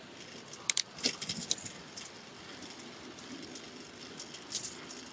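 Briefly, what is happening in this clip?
Bicycle riding through city traffic, heard from a handlebar-mounted camera: a steady rush of road, wind and passing cars, with sharp rattles and clicks from the bike and mount jolting over the road surface.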